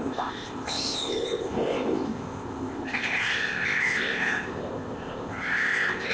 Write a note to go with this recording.
Lisbon zoo ambiance, people, animals, birds